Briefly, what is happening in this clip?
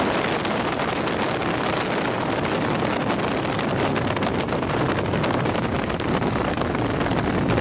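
Wind rushing over the microphone of a sport motorcycle riding at steady road speed, with the engine's low note showing through faintly now and then.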